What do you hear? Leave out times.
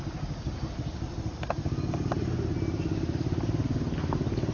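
An engine running steadily with a fast, even pulse, growing gradually louder. A few faint sharp clicks sound over it.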